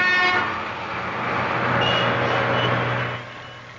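A vehicle horn honks once at the start over city road traffic, then the steady noise of passing engines and tyres, fading out near the end.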